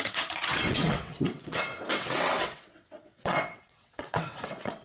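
Metal radiator brackets and fittings clinking and knocking together as they are taken out of their packaging, amid the rustle of the packing.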